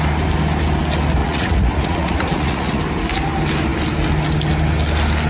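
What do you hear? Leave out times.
Water running from a garden hose and splashing onto loose soil around young plants, over a steady low hum.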